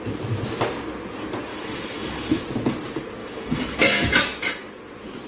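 Polystyrene foam packing and cardboard carton scraping and rustling as an oven toaster grill in its foam end caps is lifted out of the box, with a few knocks and the loudest scrape about three and a half seconds in.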